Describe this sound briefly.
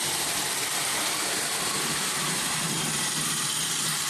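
Power Trains motorised toy train running on plastic track: a steady whir of its small electric motor and wheels.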